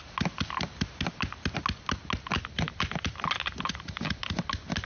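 Garlic being pounded in a granite mortar with a stone pestle: a quick, steady run of sharp knocks, about four to five strikes a second.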